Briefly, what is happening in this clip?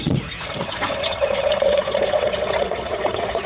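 Water pouring into a container, its faint tone rising slowly as the container fills. Several sharp knocks from gear being handled and packed, the loudest sounds here.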